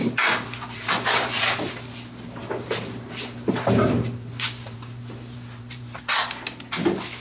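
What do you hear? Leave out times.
Irregular soft knocks and clicks, about a dozen scattered through, over a steady low hum.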